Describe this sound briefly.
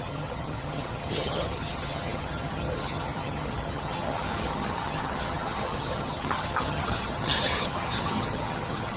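Insects chirping in a steady, unbroken high-pitched pulsing trill, with a few faint clicks scattered through it.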